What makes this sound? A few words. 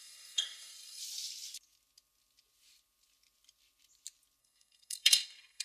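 utensils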